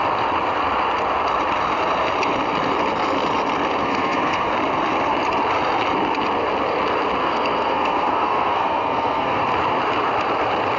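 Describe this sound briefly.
Steady rolling rumble of a model train's coaches running along the track, heard from aboard the third coach behind the locomotive.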